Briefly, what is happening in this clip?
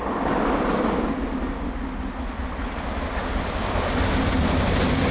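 GWR Castle-class four-cylinder steam locomotive No. 5043 working hard as it approaches and passes.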